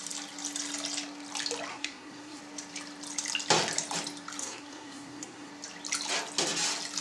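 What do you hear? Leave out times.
Warm water pouring in a thin stream from a plastic scoop into a stainless steel vat of cheese curds and whey, trickling and splashing as the curds are stirred with a wooden spatula.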